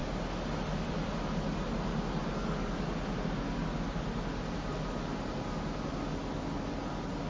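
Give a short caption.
Liebherr LR11000 crawler crane's engine and hydraulic drive running, a steady mechanical drone with a low rumble and faint high whining tones, heard close to the machine.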